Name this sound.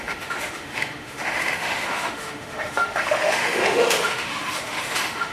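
puppies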